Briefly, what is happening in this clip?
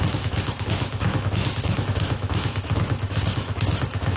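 Speed bag being punched in a fast, steady rhythm, the bag rattling rapidly against its round rebound platform.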